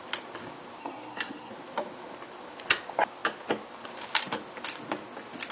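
Irregular light clicks and ticks of a hand screwdriver driving a screw through a plastic fan-mounting tab into plywood. The clicks are sharpest about two and a half seconds in.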